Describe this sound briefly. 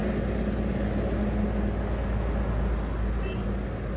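BMW G310RR's single-cylinder engine running through an aftermarket exhaust with its dB killer still fitted, the revs rising and falling several times.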